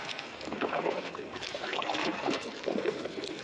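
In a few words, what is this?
kayak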